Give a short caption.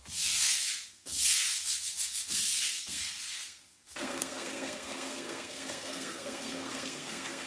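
Long-handled scrubbing brush scouring a wet, soapy tiled floor in repeated back-and-forth strokes.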